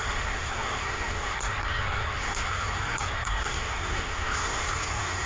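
A few faint, scattered clicks from an e-cigarette, a Lavatube mod with an iGO-L rebuildable dripping atomiser, being handled and fired for a first test burn.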